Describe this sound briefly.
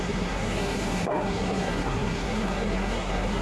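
Ninja Foodi Max multicooker running with a steady fan hum, the ribs inside sizzling and bubbling as they should.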